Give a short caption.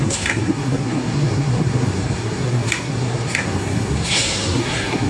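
Welding machine's electrode working the seam between a stainless steel tank's end cover and its body: a steady low hum with sharp cracks of individual welds at uneven intervals, about seven of them.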